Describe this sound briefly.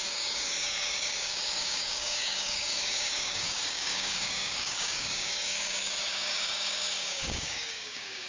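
Angle grinder fitted with a finishing disc running against carved wood.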